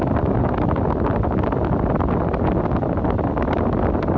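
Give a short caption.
Arno Ultra Silence Force electric fan running, its airflow buffeting the microphone as a steady, loud rush of wind noise with faint crackling.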